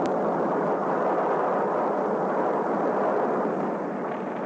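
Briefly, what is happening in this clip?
Nuclear explosion soundtrack.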